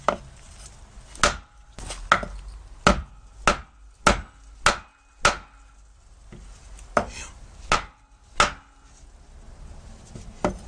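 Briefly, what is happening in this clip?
Claw hammer striking a wooden board held against a new boat-trailer wheel hub, seating the hub on the axle.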